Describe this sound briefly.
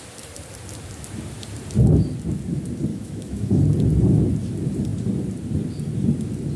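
Steady rain falling on a wet concrete path and garden plants.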